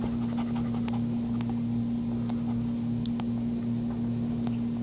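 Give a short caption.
Mother dog panting after giving birth, over a steady electrical hum.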